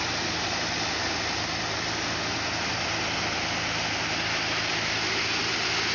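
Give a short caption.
Mahindra 265 DI Power Plus tractor's three-cylinder diesel engine running steadily under load as it drives a grain thresher. The engine is mixed with the thresher's dense, even noise.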